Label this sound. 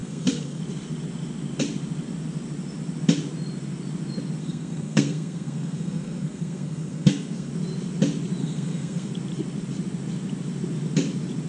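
grilling snails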